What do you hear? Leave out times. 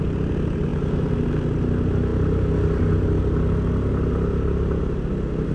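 Motorcycle engine running at a steady cruise on the road.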